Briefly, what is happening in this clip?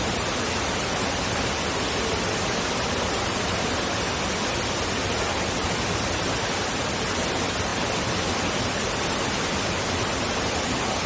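Steady rushing of a waterfall, an even wash of white noise with no break or change.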